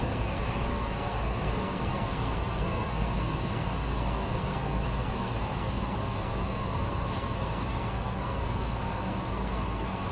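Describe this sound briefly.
Nose Electric Railway 7200 series electric train running, heard from inside the train.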